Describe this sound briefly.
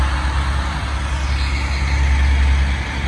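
A tractor engine running under load as it pulls a laser land leveller across a field, over a heavy steady low rumble.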